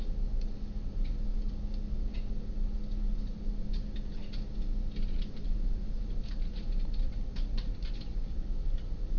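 Soft, irregular clicks of a computer mouse, some in small clusters, over a steady low hum.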